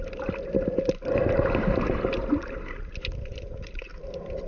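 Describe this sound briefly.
Sea water heard underwater.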